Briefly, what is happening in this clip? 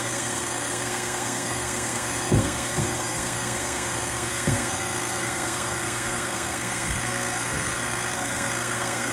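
KitchenAid stand mixer motor running steadily while the dasher churns ice cream base in the freezer bowl attachment.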